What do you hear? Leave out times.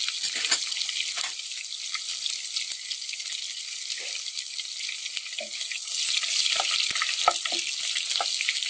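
Sliced onions sizzling in hot oil in a nonstick pot, a steady high hiss, with scattered light clicks of a plastic spatula stirring against the pot. The onions are being fried slowly to make beresta (crisp fried onions).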